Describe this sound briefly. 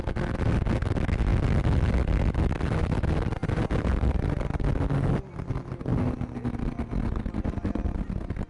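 Motorcycle engine accelerating, its pitch climbing in several rising sweeps broken by gear shifts, under heavy wind rush on the helmet microphone.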